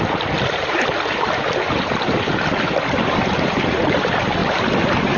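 Water sloshing and splashing with small drips as a wading fisherman works a hand fishing net in the water.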